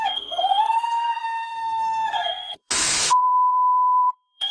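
A smoke alarm sounding its steady high tone, set off by cooking smoke, while a woman lets out long high shrieks over it. About two and a half seconds in, this cuts to a short burst of TV static and then a steady test-tone beep lasting about a second.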